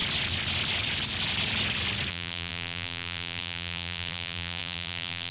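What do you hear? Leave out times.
Surf breaking on a beach: a steady rushing roar with a low rumble underneath, even in level throughout.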